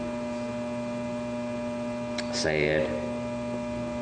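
Steady electrical mains hum with several fixed tones, unchanging throughout. A voice says a single word a little past halfway.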